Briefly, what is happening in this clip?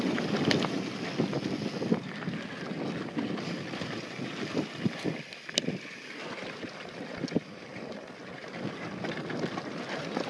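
Mountain bike descending fast on a dry dirt and rock trail: tyres rushing over the dirt, with frequent knocks and rattles from the bike over bumps, and wind buffeting the microphone.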